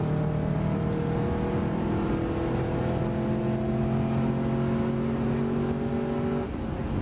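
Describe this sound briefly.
Porsche 550 Spyder's air-cooled flat-four heard from the open cockpit, revving up through the gears with its pitch rising and falling back at each shift.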